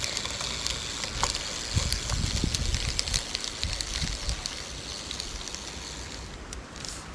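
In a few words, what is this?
wind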